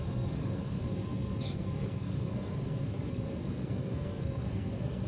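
Airliner cabin noise while taxiing: a steady low rumble from the engines with a steady whine over it. About two seconds in there is a brief high hiss.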